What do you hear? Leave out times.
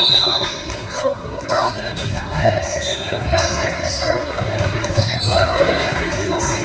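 A volleyball rally in an echoing school gym: the ball is struck with sharp slaps amid players' calls and shouts.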